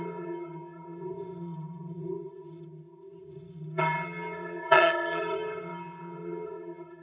Rue de l'Église, Rumegies, France - Rumegies (Nord) - église
Rumegies (Nord)
église - la volée automatisée